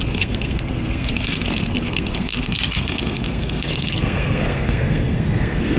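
Small wheels of a die-cast toy pickup truck rolling and grinding over rough concrete as it is pushed by hand: a gritty crackle with small clicks that stops about four seconds in, over a low background rumble.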